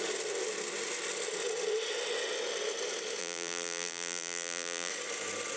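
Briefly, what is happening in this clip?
Recorded V8 engine sound played through the small built-in speaker of a battery-powered die-cast Hemi engine model.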